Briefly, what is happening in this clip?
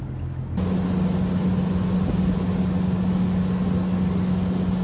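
A 175 hp outboard motor driving a boat.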